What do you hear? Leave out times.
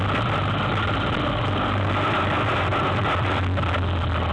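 2003 Yamaha Big Bear 400 ATV's single-cylinder four-stroke engine running steadily at low speed while the quad wades through a shallow creek.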